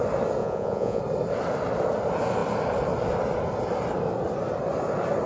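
Gas burner of a metal-melting furnace running with a steady, even rush while aluminum melts in the crucible.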